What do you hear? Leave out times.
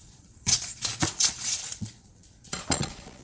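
Chef's knife slicing a red onion on a wooden cutting board.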